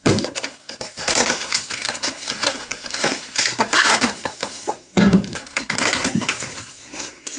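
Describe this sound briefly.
Cardboard gift boxes being pulled open and handled: irregular rustling, tearing and scraping of card, with knocks and clinks of glass bottles set down on a hard counter.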